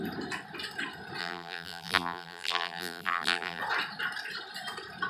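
Heavy rain mixed with marble-sized hail falling on a concrete patio: a steady hiss of rain dotted with sharp clicks of single hailstones striking, a few louder cracks about one and a half to three and a half seconds in.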